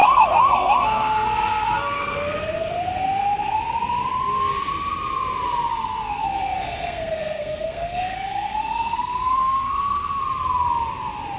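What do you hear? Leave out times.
Ambulance siren going by.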